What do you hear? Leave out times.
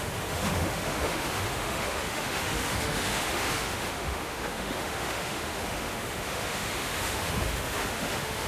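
Ocean surf washing continuously onto the shore.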